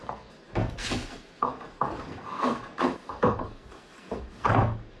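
Irregular knocks and clatters of things being handled and set down, with a short scraping rustle about half a second in and the loudest knock near the end.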